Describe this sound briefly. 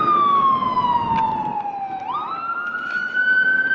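An emergency vehicle's siren wailing: the pitch climbs quickly.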